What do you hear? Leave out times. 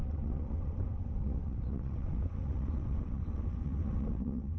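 Steady wind rush and road rumble on the microphone of a camera mounted on a moving racing bicycle, riding at speed among other road cyclists.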